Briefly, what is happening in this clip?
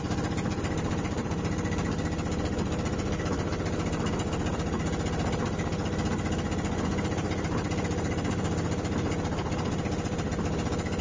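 Engine of a motorized outrigger boat (bangka) running steadily at cruising speed while under way, loud and unchanging.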